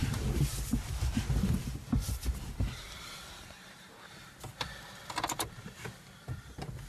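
Muffled knocks and low rumble of movement in a car cabin, then keys jangling and a quick cluster of clicks about five and a half seconds in: the ignition key being turned to on before a cold start of a Ford Escort 1.8 TDDI diesel, its engine not yet running.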